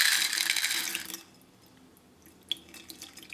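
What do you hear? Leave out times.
Water beads poured into a glass bowl of water.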